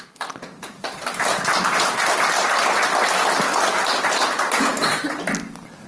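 Audience applauding: the clapping builds up over the first second or so, holds steady, then dies away shortly before the end.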